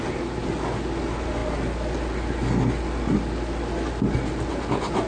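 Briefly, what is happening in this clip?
Graphite pencil scratching across paper as a letter outline is drawn, over a steady low hum.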